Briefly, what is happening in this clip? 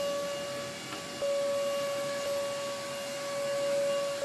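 Canister vacuum cleaner running as its floor tool is pushed over a carpet: a steady high motor whine over rushing air.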